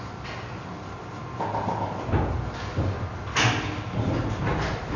Constitució, La Bordeta, Barcelona, Barcelona, Spain - Study group in Constitució 19 library
I think this is a collectively organised library. Above us on a mezzanine were some kids that seemed to be meeting to do homework.
recorded on a Zoom H4n.